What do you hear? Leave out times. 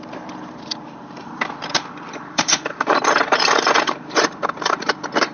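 Chrome-plated steel combination wrenches clinking and jangling against each other and the plastic case as they are handled.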